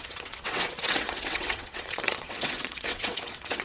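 Plastic snack packet crinkling and crackling as it is handled, an irregular run of crackles with no steady rhythm.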